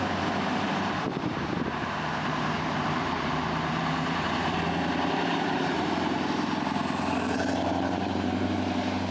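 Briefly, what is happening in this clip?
Heavy diesel trucks driving past on a road, with steady tyre and road noise.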